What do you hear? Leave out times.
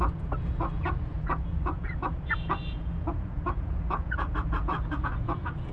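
Domestic hens clucking close by, with many short sharp taps and a few higher drawn-out calls among them, over a steady low rumble.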